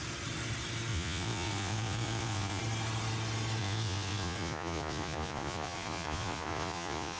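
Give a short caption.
Motorboat engine running under way, a steady low hum over the rush of water and wind.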